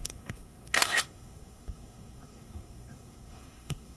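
iPad screenshot shutter sound, a short camera-shutter click about a second in, with a few light clicks just before it and one sharp tap near the end.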